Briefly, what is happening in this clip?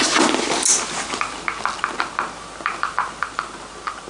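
Paper being handled close up: the thin pages of a thick paper book rustling, crinkling and ticking as they are turned and flipped.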